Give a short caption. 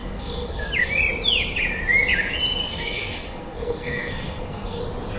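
Many small birds chirping, short quick calls overlapping without a break.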